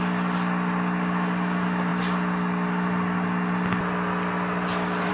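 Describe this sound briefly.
Steady electrical hum made of several low tones, over a faint hiss, with a few faint clicks.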